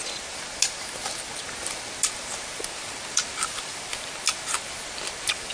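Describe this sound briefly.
A person eating.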